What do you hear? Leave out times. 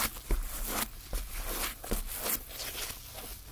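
Cloud slime, a slime fluffed up with instant-snow absorbent polymer, squeezed and kneaded by hand: soft crackling, squishing and tearing.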